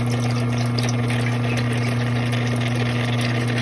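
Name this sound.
espresso machine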